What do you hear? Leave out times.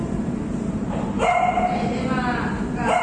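Dogs, among them an Alaskan malamute, giving a string of about seven high-pitched barks and yelps in quick groups, several of them falling in pitch.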